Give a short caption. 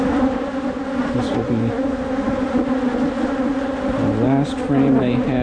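Many honeybees from an opened hive buzzing in a steady hum close to the microphone.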